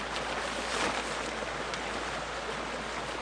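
Light rustling of a silnylon rain poncho as it is pulled on over the head and settled on the shoulders, over a steady rushing background noise.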